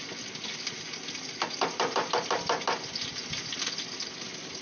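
Food sizzling in hot pans on a grill, a steady hiss, with a quick run of about eight sharp clicks one and a half seconds in.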